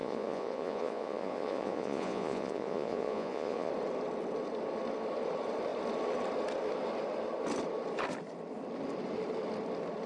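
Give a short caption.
Car driving along a gravel road, heard from inside the cabin: a steady rumble of tyres on loose gravel with small stones clicking and pinging, over a thin steady tone.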